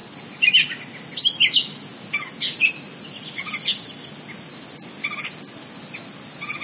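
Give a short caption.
Nature ambience: many short, quick bird chirps scattered throughout over a steady, high-pitched insect drone.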